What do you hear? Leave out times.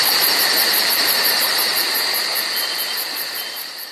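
Insect chorus of crickets chirping.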